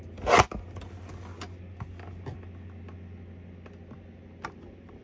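Light clicks and taps of card and craft pieces being handled on a tabletop, with one louder, brief noise about half a second in. A faint low hum runs underneath.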